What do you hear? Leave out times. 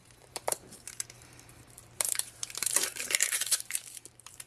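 Plastic blind-bag pouches from a Zuru Mini Brands Fashion capsule being crinkled and torn open in several bursts, with a few sharp clicks and taps from the hard plastic capsule shell being handled in between.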